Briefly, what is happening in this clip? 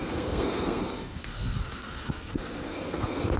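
Spectacled cobra hissing.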